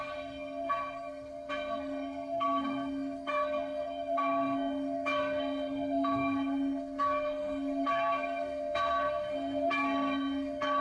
Cuines, the bells, 7am.
Minidisc recording from 1999.